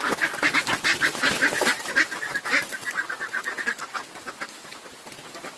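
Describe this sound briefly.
A flock of domestic ducks quacking in bursts over a steady background hiss.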